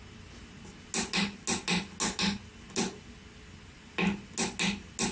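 Timer buttons on the control panel of a VELP JLT6 flocculator being pressed over and over, each press giving a short tick: a run of about seven, a short pause, then about five more.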